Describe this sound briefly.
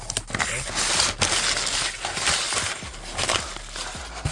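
A cardboard shipping box being opened by hand: packing tape tearing and cardboard flaps rubbing and rustling. A few light taps come first.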